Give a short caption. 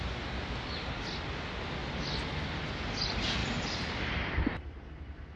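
Busy street ambience.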